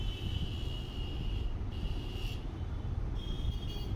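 Steady low rumble of road traffic, with a high-pitched tone sounding on and off three times over it.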